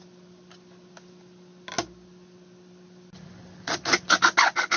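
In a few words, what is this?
power tools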